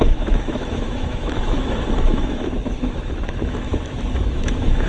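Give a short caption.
Steady rush of wind and rolling trail noise on a rider-carried camera during a trail ride, with scattered small clicks and knocks.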